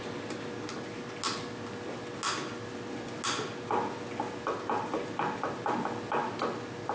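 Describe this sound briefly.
Screwdriver working a small fastener on a wooden board.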